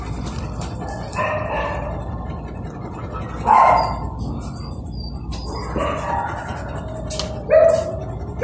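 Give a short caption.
Shelter dogs barking in kennels.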